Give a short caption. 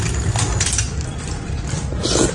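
Eating at a table: a few short bite and sip sounds as fried chicken lollipops are bitten into and soup is sipped from a spoon.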